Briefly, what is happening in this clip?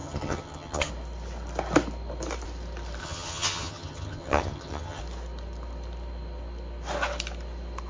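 A cardboard shipping box and its packaging being handled and opened: scattered clicks, knocks and rustles.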